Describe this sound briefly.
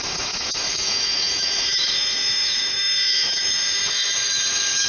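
Pneumatic die grinder running with a small abrasive disc on the steel blade of an old buck saw: a steady air hiss under a high whine whose pitch wavers up and down.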